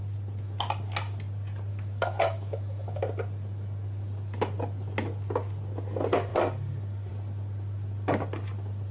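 Plastic scoop and plastic container clicking and knocking against each other and the bowl as seasoning is scooped and sprinkled, a dozen or so sharp taps in irregular clusters. A steady low electrical hum runs underneath.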